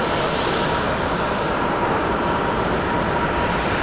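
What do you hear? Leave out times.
Boeing 777-200ER's twin jet engines at takeoff power during the takeoff roll.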